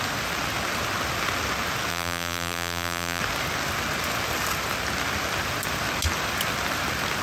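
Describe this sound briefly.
Steady hiss of rain, with occasional sharp snaps of dry twigs and kindling.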